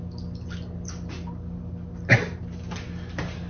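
Steady low room hum with a few faint clicks and knocks from someone handling things out of sight, the sharpest knock a little under two and a half seconds in.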